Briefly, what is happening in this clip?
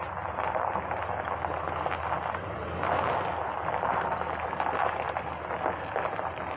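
Scattered metal clicks and knocks of a wrench being worked on a truck wheel's lug nuts, which are stuck tight.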